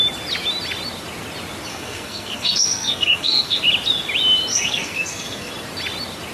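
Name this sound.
birds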